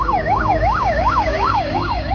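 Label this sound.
ambulance siren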